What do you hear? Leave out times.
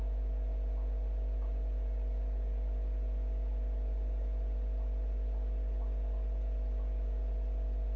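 Steady electrical hum: a deep, unchanging drone with a few higher steady tones over it and a faint hiss.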